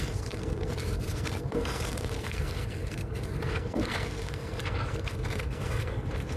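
Dry, gritty red dirt block crumbled and crushed between the fingers right by the microphone: a crunching crumble with a few sharp cracks as pieces snap off, the loudest just over one and a half seconds in and again near four seconds in.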